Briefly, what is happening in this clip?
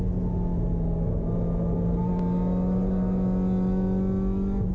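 Mazda Miata race car's four-cylinder engine at high revs through a hot lap, heard from inside the stripped cabin. Its pitch drops and climbs back several times across the lap.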